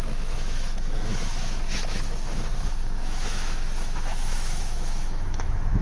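Wind buffeting the microphone, a steady low rumble with a few stronger gusts near the end.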